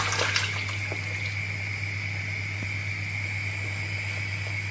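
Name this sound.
pouring liquid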